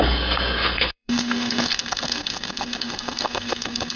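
Hand ratchet clicking in quick, uneven strokes as a 13 mm deep socket works a nut loose, with a brief dropout about a second in; after it a steady low hum runs under the clicks.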